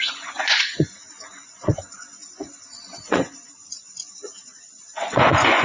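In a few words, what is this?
voice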